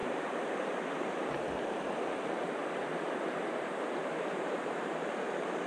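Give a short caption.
Steady rushing of a shallow river riffle flowing past, even and unbroken.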